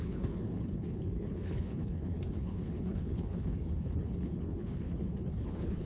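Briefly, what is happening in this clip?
Steady, loud low rumble inside a VietJet airliner's cabin as it rolls along the runway after landing: engine and wheel noise at an even level.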